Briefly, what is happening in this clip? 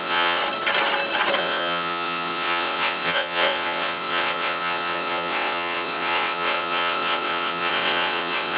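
Wood lathe spinning a large log blank while a hand-held turning tool cuts into it: continuous dense scraping and crackling of the tool on wood, over a steady high whine.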